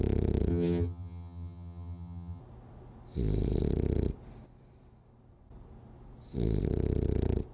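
French bulldog snoring in its sleep: three loud snores, each about a second long, coming evenly about every three seconds.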